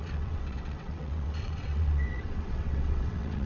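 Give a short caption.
Tata Prima 5530.S truck's diesel engine heard from inside the moving cab.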